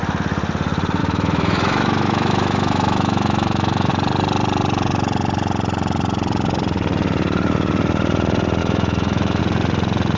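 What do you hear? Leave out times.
Honda Supra single-cylinder four-stroke motorcycle engine, mounted on a BMX bicycle, running steadily as the bike rides along, heard from on board.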